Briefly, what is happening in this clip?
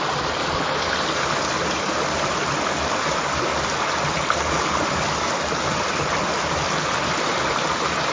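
Shallow rocky creek flowing over stones: a steady rush and trickle of water.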